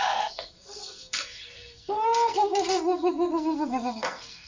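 Small dog whining: one long quavering moan starting about one and a half seconds in and slowly falling in pitch, from a hungry dog waiting to be fed. A short rustle at the start, a click in between and a sharp knock at the end of the moan.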